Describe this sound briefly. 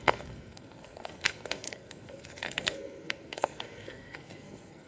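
Scattered clicks, knocks and rustles of a hose, an electric heat cable and a magnetic heater being handled and fitted to a frozen water hydrant line.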